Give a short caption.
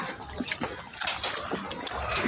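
Dalmatian puppy making short, soft vocal sounds, amid scattered clicks and knocks.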